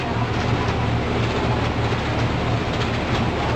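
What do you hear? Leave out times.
Steady running noise of a fruit packing line: plastic modular-belt conveyors and packing machinery running, with a constant low hum and faint scattered ticks.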